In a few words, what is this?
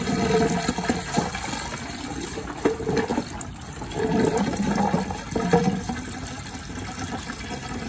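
pouring liquid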